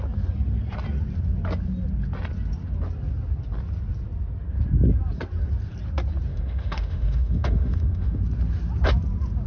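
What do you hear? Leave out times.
Background voices of people over a steady low rumble.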